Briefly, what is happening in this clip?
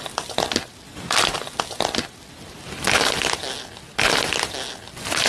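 Hands squeezing and breaking apart a crusty white fake cake, giving dry cracking and crunching in about six short bursts with quiet gaps between.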